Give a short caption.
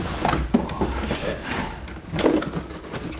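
Cardboard box being handled and opened: flaps bending, rustling and scraping in irregular bursts as the packaging is pulled apart.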